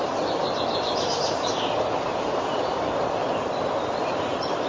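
Outdoor ambience: a steady rushing hiss with faint bird chirps over it, including a quick run of short chirps about a second in.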